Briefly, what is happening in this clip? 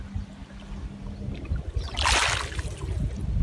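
Small lake waves lapping on a pebble shore. Each wave washes in with a short hiss over the stones.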